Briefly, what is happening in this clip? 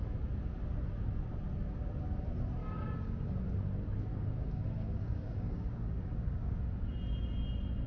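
City street traffic at a crossing: cars and a bus driving past, with steady engine and tyre rumble.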